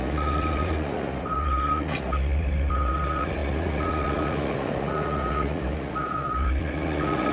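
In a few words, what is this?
motor grader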